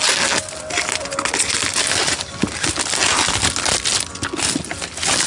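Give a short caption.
Packaging crinkling and rustling by hand in irregular crackly bursts as a parcel is unwrapped.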